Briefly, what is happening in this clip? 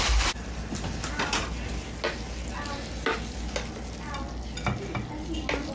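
Chopped bok choy and onion sizzling in a hot frying pan while being stirred with a wooden spoon.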